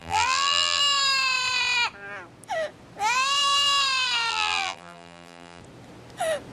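Yellow-naped Amazon parrot calling: two long, loud wails that each rise and then fall in pitch, with short calls between and a further call near the end.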